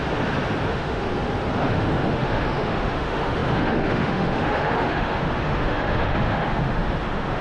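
Airbus A350-900 jet engines (Rolls-Royce Trent XWB) running at takeoff thrust as the airliner rolls, rotates and lifts off. The steady jet noise swells to its loudest about halfway through.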